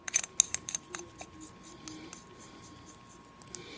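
Brass end cap of a tube mod being screwed onto its threads over the battery, giving a quick run of small metallic clicks in the first second or so, then faint handling.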